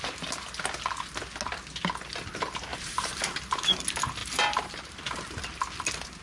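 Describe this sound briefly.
Irregular taps of raindrops dripping onto a corrugated sheet roof overhead during light rain.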